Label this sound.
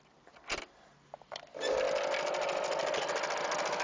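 sewing machine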